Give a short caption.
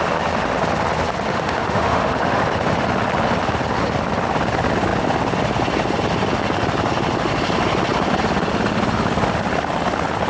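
Turbine helicopters in flight: a steady engine hum and rotor noise.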